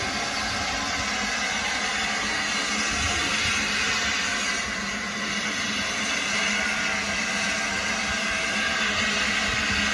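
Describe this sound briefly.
Saddle-tank steam locomotive standing in steam, with a steady hiss of steam escaping from beneath its boiler.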